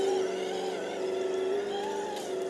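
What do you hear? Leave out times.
Electric motors and geared drivetrains of 1/10-scale RC trucks whining.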